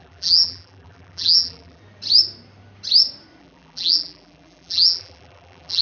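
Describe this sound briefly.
A small bird chirping over and over.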